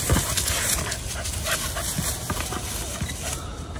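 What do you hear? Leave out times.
A small dog scuffling through long grass with a basketball.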